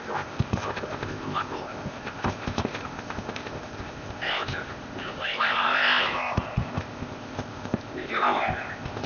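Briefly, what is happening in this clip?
Players shouting to each other during a seven-a-side football match, with scattered thuds of the ball being kicked.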